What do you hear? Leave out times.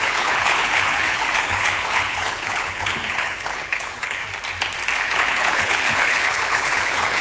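Audience applauding, faint and steady.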